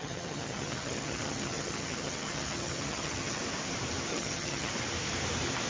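Small mountain stream cascading between boulders: a steady rush of splashing water.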